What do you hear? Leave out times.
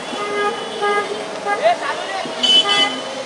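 Vehicle horns of a motorcycle and scooter procession honking.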